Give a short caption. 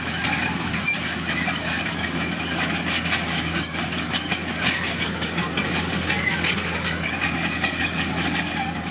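Komatsu D41PX crawler bulldozer's diesel engine running steadily under load as its blade pushes crushed stone.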